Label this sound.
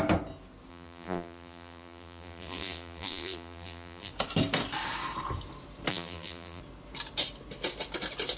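water tap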